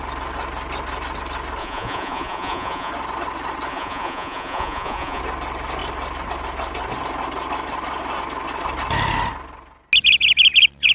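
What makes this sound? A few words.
motor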